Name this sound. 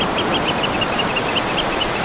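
waterfall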